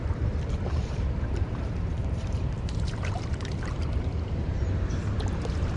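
Steady low rushing of a tailwater river's current, heavy in the low end, with a few faint ticks now and then.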